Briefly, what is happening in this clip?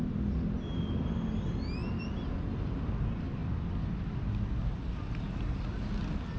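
Street traffic rumbling steadily.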